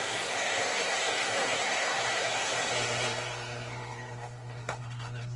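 Corded stick vacuum cleaner running on a tiled floor. A little past halfway its motor winds down with a falling whine and runs on more quietly, with a few knocks as the vacuum is handled.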